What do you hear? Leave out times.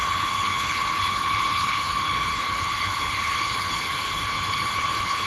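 B-52H's Pratt & Whitney TF33 turbofan engines running steadily, a constant whine over a broad jet rush.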